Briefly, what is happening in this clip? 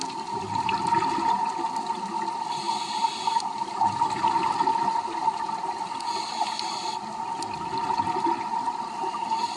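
Underwater sound of scuba divers exhaling through their regulators.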